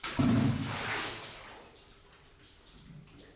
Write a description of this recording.
In the bottom of the floor is a hole that leads to the water filled lower levels. The sound of a stone that is thrown into the water hole. Stolzemburg, alte Kupfermine, Wassertropfen, In einem Seitenteil des Minentunnels. Wasser rinnt von einem höheren Level, der früher der Weg hinauf zum Schachtturm war. Stolzembourg, ancienne mine de cuivre, pierre dans une mare, A l’intérieur d’une galerie latérale du tunnel de la mine. De l’eau coule depuis le niveau supérieur dans ce qui était le chemin vers le puits.